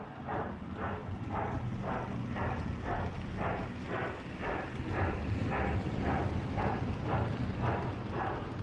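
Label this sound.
model train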